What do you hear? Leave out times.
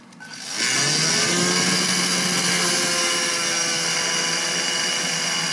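Small battery-powered electric motor of a home-made toy car spinning its propeller.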